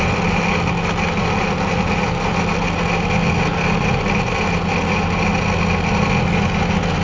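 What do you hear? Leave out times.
Engine idling steadily.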